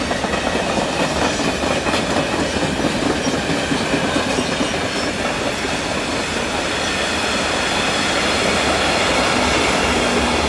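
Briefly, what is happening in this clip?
Freight train passing behind two electric locomotives.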